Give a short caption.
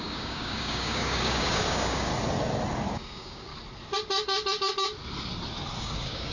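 A lorry driving past with its engine running, louder as it draws level.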